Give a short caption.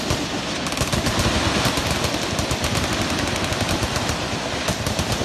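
Continuous automatic gunfire from machine guns on a firing line, the bursts overlapping without a break.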